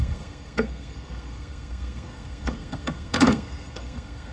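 Scattered light clicks and knocks of needle-nose pliers working a spring hose clamp on the clutch line, over a low steady hum. The loudest knock comes about three and a half seconds in.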